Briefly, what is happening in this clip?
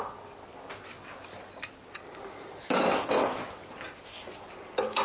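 Large adjustable wrench clinking and clanking against a steel nut and the engine casting as it is repositioned and turned to run off a nut that has just broken free. A few separate metallic knocks.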